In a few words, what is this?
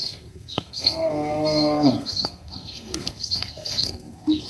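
birds and livestock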